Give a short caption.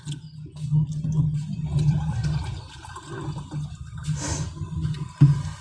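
Wet mouth clicks and lip smacks from eating and licking fingers, over a steady rushing noise.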